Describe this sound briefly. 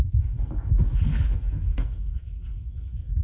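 Footsteps with handling noise from a hand-held phone: uneven dull thumps and knocks.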